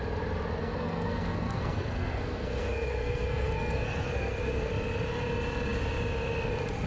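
Honda Africa Twin XRV750's V-twin engine running under load at fairly steady revs as the motorcycle is ridden through sand, its pitch wavering slightly, over a low rumble.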